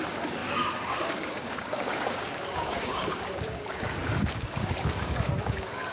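Floodwater sloshing and splashing as someone wades through a flooded street, with heavier low sloshes between about three and a half and five and a half seconds in.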